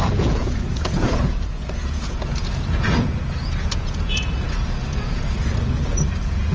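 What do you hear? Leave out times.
Car engine heard from inside the cabin as the car pulls away and drives slowly.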